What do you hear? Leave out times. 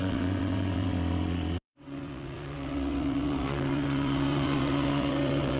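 Small boat's outboard motor running under way over a rushing noise.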